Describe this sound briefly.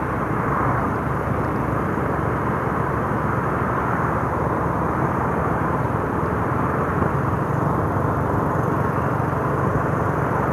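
Motor scooter riding along a street: steady engine and road noise with no sudden events.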